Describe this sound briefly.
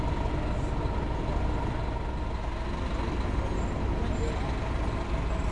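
Steady city street traffic noise.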